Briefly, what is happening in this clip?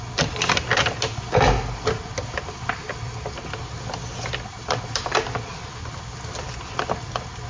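A whole fish sizzling steadily on a charcoal grill grate; before that, a chef's knife scoring the fish on butcher paper, with scattered knocks and paper crinkles.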